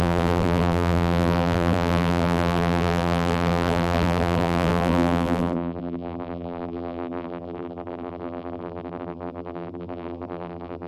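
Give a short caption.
Super Heavy Booster 11's 33 Raptor engines firing in a static fire: a loud, steady rumble.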